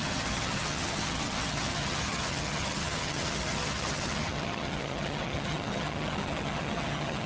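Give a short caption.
Gooseberry River's Middle Falls pouring, heard close up as a loud, steady rush of water. The river is running high after heavy rain, so the falls carry extra water.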